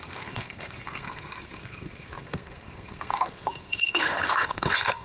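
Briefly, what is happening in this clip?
Water poured from a metal bottle into a titanium camp pot.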